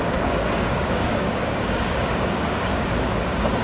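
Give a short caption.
Ferry manoeuvring under power into its berth: a steady rush of engine noise and churning propeller wash, with no change in level.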